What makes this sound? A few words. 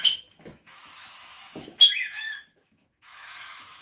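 whistle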